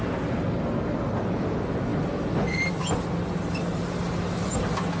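Large SANY SY375H excavator's diesel engine running steadily close by, a constant low hum.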